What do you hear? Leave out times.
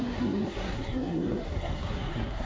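Motorcycle engine revving.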